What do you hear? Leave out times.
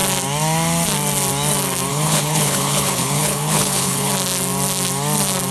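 KAAZ URP260AL 25cc two-stroke brush cutter running at high speed, its pitch wavering up and down as the cutter bites into grass.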